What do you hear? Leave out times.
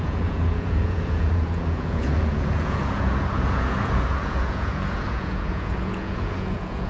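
Traffic on a busy city road: engines running and vehicles passing.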